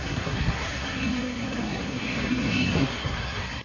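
GE wide-cab diesel locomotive running close by as it moves past, a loud steady engine-and-fan noise with a steady hum that sets in about a second in. The sound cuts off suddenly near the end.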